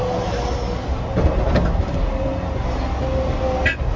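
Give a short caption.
Komatsu hydraulic excavator's diesel engine running steadily under load as the emptied bucket swings away from the dump truck.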